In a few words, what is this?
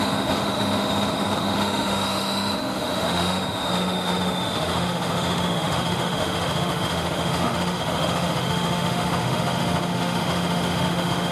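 tractor engine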